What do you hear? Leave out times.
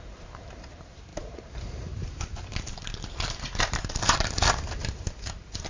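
Foil trading-card pack being torn open and its wrapper crinkled.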